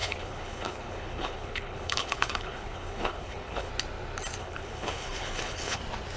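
Close-up chewing of a bite of raw mini sweet pepper: faint, irregular crisp crunches and mouth clicks, sharpest as the bite is taken.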